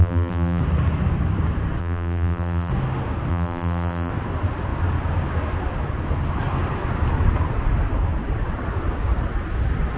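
City street ambience: steady traffic noise from passing cars, with a low engine hum underneath.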